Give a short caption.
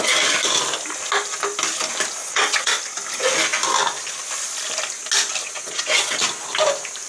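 A metal spoon stirring chicken masala in an aluminium pressure cooker, scraping and clinking against the pot at irregular intervals, over a steady sizzle of the food frying.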